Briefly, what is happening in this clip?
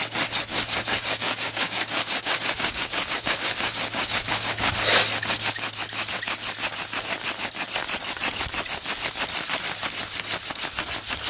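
Wooden hand-drill spindle spun rapidly back and forth between the palms, its tip grinding in the notch of a hearth board: a fast, steady rasping friction, worked to raise an ember for a fire.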